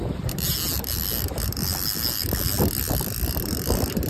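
Fishing reel ratcheting in a rapid, continuous run of clicks while a hooked fish is played on the rod.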